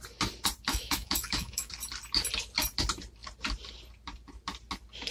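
Balloon whisk beating yogurt in a glass bowl: quick, irregular clicks and taps of the whisk wires against the glass, several a second.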